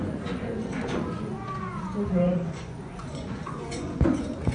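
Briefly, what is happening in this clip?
Indistinct voices of people talking.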